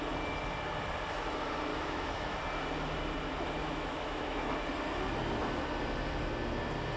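Diesel engine of a heavy rotator tow truck running steadily, heard close by, growing louder about four and a half seconds in.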